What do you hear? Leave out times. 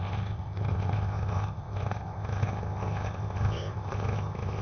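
Small engine running steadily with a regular putter, heard as the miniature tractor's engine sound.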